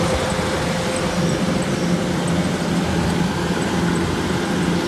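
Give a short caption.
Kubota DC105X combine harvester running steadily under load while harvesting rice: an even diesel engine hum over the clatter of the threshing machinery.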